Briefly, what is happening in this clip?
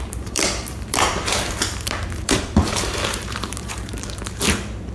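Clear slime packed with plastic beads and glitter being pressed, poked and stretched by hand: clusters of sticky crackling and popping with short pauses between.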